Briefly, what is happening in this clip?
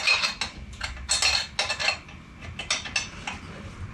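Metal clinking and scraping as a turbocharger is handled into place on a Detroit Diesel 6-71 engine: a string of short, irregular clinks and knocks.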